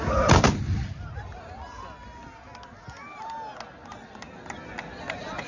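A tbourida troupe's charge: the rumble of galloping horses ends about half a second in with one loud volley of black-powder muskets fired almost together, a short ragged burst of cracks. After it comes crowd noise, with voices and calls.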